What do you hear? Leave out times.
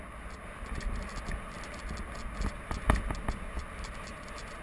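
Mountain bike descending a rocky dirt trail at speed: wind buffeting the microphone, tyres crunching and scraping over dirt and rock, and the bike rattling, with sharp knocks from hits over rocks.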